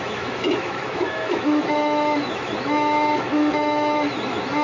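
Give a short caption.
Creality CR-10S 3D printer printing with no vibration-damping pads under its feet: the stepper motors buzz in short blips and clicks of quick moves.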